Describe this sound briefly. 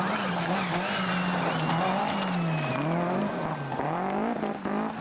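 Rally car on a gravel stage, its engine note rising and falling repeatedly with throttle and gear changes as it approaches and passes. Tyres scrabble and gravel sprays as it slides through.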